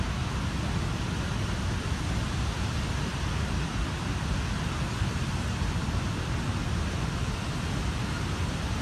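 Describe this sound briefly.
Steady rush of the Rhine Falls waterfall and the fast, churning river below it: a constant, unbroken noise, heaviest in the low end.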